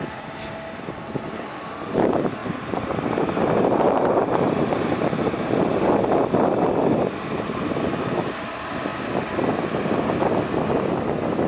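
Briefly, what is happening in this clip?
Caterpillar 320D hydraulic excavator at work: its diesel engine and hydraulic pump run with a steady whine.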